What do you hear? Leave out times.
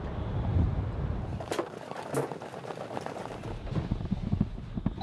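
Apartment doorbell chime.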